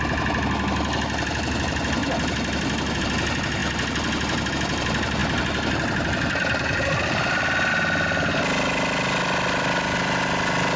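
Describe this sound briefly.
A fishing boat's engine running steadily.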